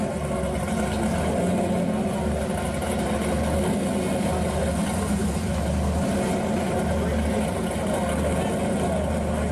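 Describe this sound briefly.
Hot-rod car engines running at a slow roll, led by a pro-street Chevy II Nova, with a steady loud exhaust note and an uneven low pulsing.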